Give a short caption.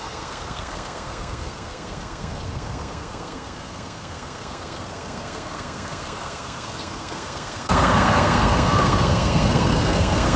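Toyota 1JZ-GE 2.5-litre inline-six idling steadily.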